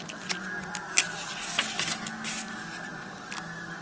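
Moleskine sketchbook pages being handled by hand: a few sharp paper ticks and a short rustle as a page is turned, over a steady low hum.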